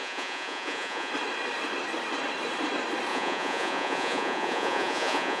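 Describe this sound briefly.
Freight cars of a CN manifest train, tank cars and centerbeam flatcars, rolling past: steady noise of steel wheels on the rails with light clicking.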